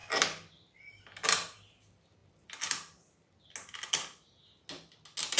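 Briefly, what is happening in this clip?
Metal clinks and knocks of parts being handled as the side cover and its bolts are fitted to a Bajaj three-wheeler engine's crankcase.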